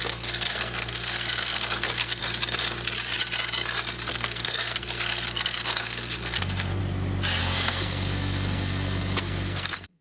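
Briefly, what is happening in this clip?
Compact loader's engine running with its hydraulic concrete mixing bucket turning, the dry mix and concrete rattling and scraping inside the drum.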